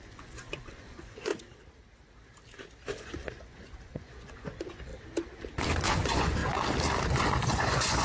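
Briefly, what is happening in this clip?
Hoofbeats of a Tennessee Walking Horse mare, a faint, scattered clip-clop.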